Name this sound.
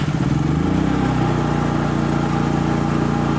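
engine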